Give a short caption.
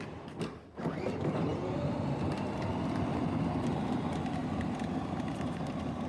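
Battery-powered ride-on toy dump truck driving on concrete: a steady electric motor and gearbox whine with its hard plastic wheels rumbling on the concrete.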